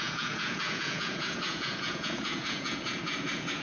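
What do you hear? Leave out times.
Sound decoder in a Kato GS-4 N scale steam locomotive model playing rapid, even steam exhaust chuffs through its small speaker, fading steadily as the locomotive runs away from the microphone while its passenger cars roll by.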